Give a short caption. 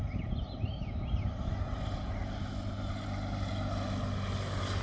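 Scheibe SF-25 Falke motor glider's propeller engine running on a landing approach, growing steadily louder as the aircraft comes in low toward the field.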